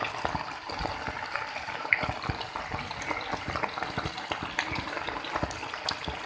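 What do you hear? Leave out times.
Rain falling steadily on standing floodwater and hard ground.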